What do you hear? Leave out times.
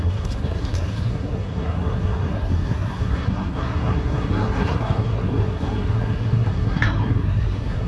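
Steady low rumble of street traffic.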